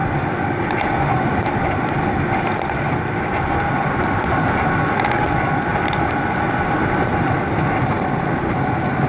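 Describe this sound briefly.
Thundercat inflatable racing boat's outboard engine running steadily at speed, under the rush of water and spray along the hull, with a few sharp knocks.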